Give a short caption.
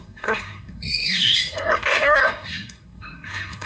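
Pet parrot calling.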